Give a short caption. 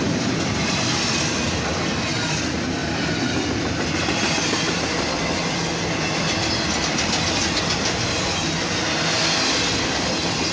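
Double-stack intermodal freight train of container well cars rolling past, a steady rumble and rattle with rhythmic clicking of steel wheels over the rail joints.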